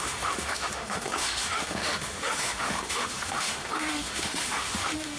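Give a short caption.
A dog panting, with scattered light clicks and scuffs throughout.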